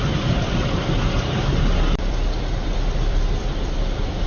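Steady outdoor rain noise over a low rumble. About two seconds in, the sound drops out for an instant and comes back thinner and softer.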